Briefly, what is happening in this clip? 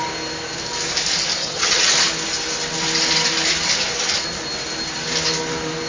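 Kenmore upright vacuum running with a steady motor whine. It sucks up wood chips from carpet, with surges of crackling rattle as the chips are pulled in.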